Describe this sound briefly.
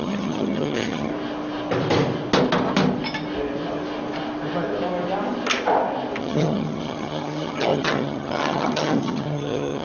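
Metal clanks and knocks from a metal lathe's quick-change tool post and toolholders being handled and clamped, in scattered clusters, over a steady hum.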